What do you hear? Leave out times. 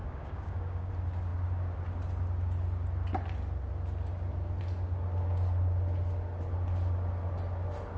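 A steady low hum fills the space.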